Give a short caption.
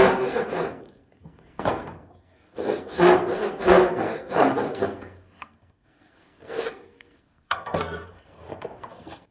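Handsaw ripping down the cheek of a poplar tenon along the grain, in quick, even back-and-forth strokes.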